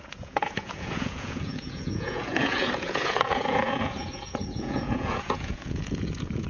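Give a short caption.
A stream of water pours onto a heap of mixed dals (urad, moong and chana) while a hand churns through them, splashing and sloshing steadily.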